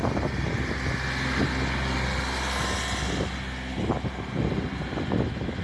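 Motor vehicle engine running steadily, with wind rumbling on the microphone and irregular thuds.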